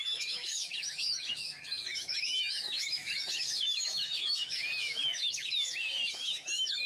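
Oriental magpie-robin singing a fast, dense, unbroken stream of varied chirps and whistles, the rapid tight delivery that kacer keepers prize.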